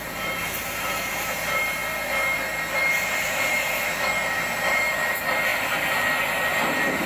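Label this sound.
steam locomotive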